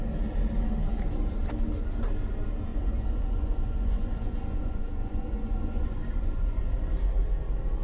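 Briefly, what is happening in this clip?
Steady running noise of a moving electric commuter train heard inside its toilet cubicle.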